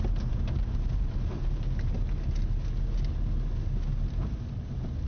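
Road and engine noise inside a moving car's cabin: a steady low rumble with a hiss over it.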